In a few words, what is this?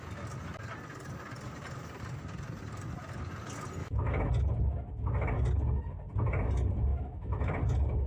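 toy concrete mixer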